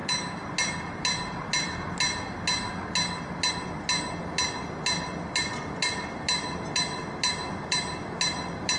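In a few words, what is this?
crossing bell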